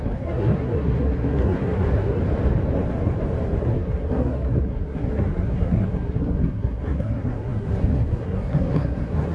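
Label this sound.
freight train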